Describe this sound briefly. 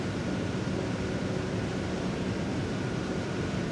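Steady running of construction machinery engines at a concrete pour.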